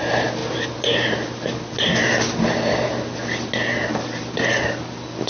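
Graphite pencil scratching on paper in short drawing strokes, close to the microphone, with about six sharp knocks spread through.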